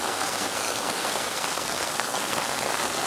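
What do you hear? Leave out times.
Steady rain falling on a water surface: an even hiss of countless drops, unbroken throughout.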